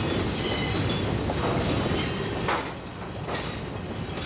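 Diesel freight train rolling past, its wheels clacking over the rails with intermittent high-pitched flange squeal, and one sharp metallic clank a little past halfway.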